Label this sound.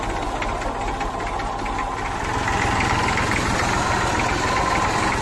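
tractor engine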